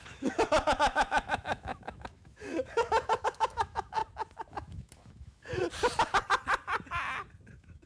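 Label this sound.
laughter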